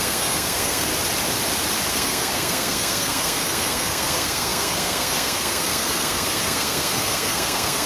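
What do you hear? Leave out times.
Kuthungal waterfall in full monsoon flood: a loud, steady rush of falling water and the swollen river below.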